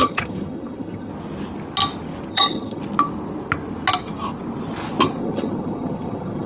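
Wire potato masher mashing chickpeas in a ceramic baking dish, its metal clinking against the dish: about nine irregular knocks over the first five seconds, some with a short ring.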